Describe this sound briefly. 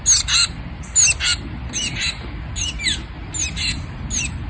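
Tufted titmice calling close by.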